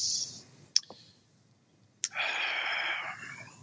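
A speaker's mouth noises in a pause between words: a sharp mouth click about a second in, then another click and a breath lasting about a second that fades away.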